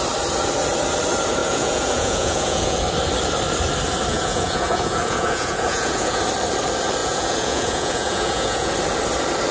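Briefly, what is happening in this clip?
Plasma torch of a Langmuir CrossFire Pro CNC table cutting stainless steel sheet: a steady, loud hiss of the arc and cutting air that does not break.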